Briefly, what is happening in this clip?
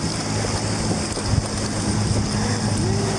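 Rushing white water of river rapids around an inflatable raft: a steady wash of noise.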